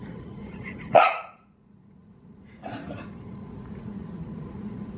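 Australian cattle dog barking during play: one loud, sharp bark about a second in, then a quieter bark around three seconds in.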